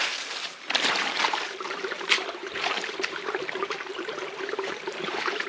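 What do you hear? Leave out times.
Meltwater trickling through a freshly dug drainage channel in mud.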